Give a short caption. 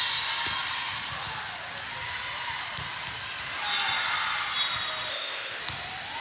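Volleyball rally on an indoor court: sharp smacks of the ball being hit.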